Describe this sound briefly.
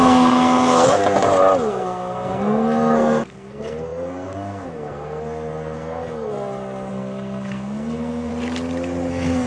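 Outboard jet motor driving an inflatable boat at speed, its pitch rising and falling with throttle and load.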